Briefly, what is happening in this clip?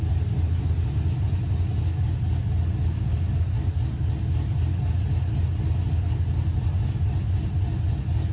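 Pickup truck engine idling with a steady low rumble.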